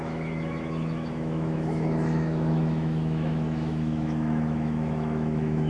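Cessna F172N light aircraft passing low overhead, its four-cylinder Lycoming piston engine and propeller giving a steady drone.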